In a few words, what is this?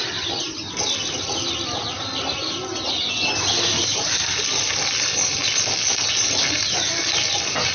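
frying oil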